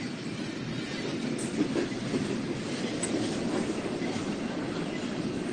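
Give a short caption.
Double-stack intermodal container freight cars rolling past close by, with a steady rumble and clatter of steel wheels on the rails.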